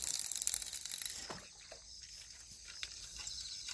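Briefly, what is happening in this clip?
Steady high-pitched chorus of insects trilling in the grass, pulsing in places.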